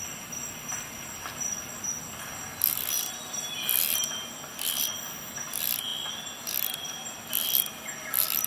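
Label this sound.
clicks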